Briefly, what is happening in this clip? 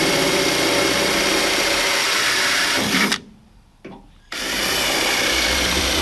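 A 24-volt cordless drill boring through the truck's body panel with a larger bit, running steadily under load.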